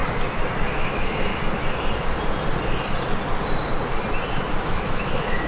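Forest ambience: a steady background hum of insects with scattered short, high bird chirps, one sharper chirp about halfway through.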